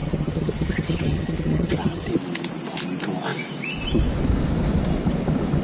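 Insects droning steadily in two constant high tones, with a single sharp click about two and a half seconds in. From about three and a half seconds in, low rustling of movement through grass and undergrowth joins the drone.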